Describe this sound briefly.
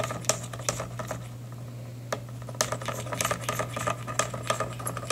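Cockatiel chomping on the wooden beads of its play gym with its beak.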